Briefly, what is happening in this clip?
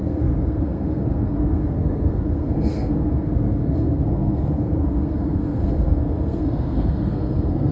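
Steady road and engine rumble of a moving car, heard from inside the cabin.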